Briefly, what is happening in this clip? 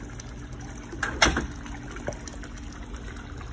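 Steady trickle of water from the saltwater pool.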